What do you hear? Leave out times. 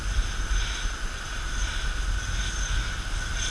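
Radio-controlled model helicopter flying overhead, its rotor and motor giving a steady high whine that wavers slightly in pitch, over the rumble of wind on the microphone.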